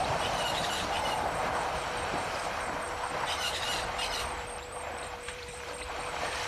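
Water splashing and sloshing as two African elephants wade and push at each other in a shallow waterhole, louder in the first half and easing off later. A faint steady hum runs underneath.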